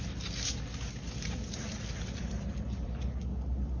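Puppy pawing and tugging at a palm frond over gravel: faint rustling of the leaves and light crunching steps, over a steady low rumble.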